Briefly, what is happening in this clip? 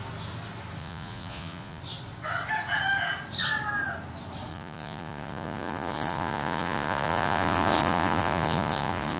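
Birds calling.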